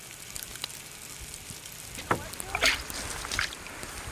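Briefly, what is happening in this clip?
Wind rumbling on the microphone outdoors.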